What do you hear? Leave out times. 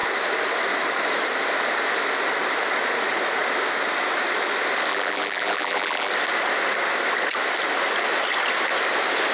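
River rapids rushing over rocks: a steady hiss of white water.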